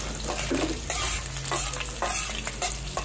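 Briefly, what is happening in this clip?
Sliced onions sizzling in hot oil in a metal wok, a steady hiss, with a metal utensil scraping and clicking against the pan at irregular moments as they are stirred.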